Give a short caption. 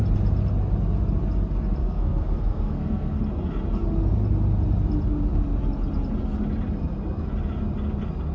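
Inside a 2005 Mercedes-Benz OH1728 coach on the move: its diesel engine and ZF automatic transmission drone steadily.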